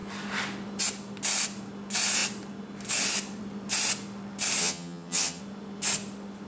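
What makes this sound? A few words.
spray can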